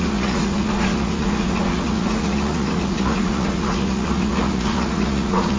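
Steady low hum of aquarium equipment, with faint irregular clicks and ticks of water.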